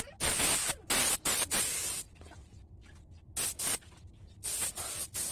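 Compressed-air gravity-feed spray gun hissing in repeated bursts as its trigger is pulled and released, spraying a coating onto driftwood. There is a quick run of bursts, a pause of over a second, then more short bursts.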